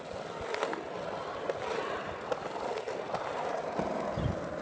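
Skateboard wheels rolling steadily on a smooth concrete floor, with sharp clicks about once a second. There is a low thump near the end.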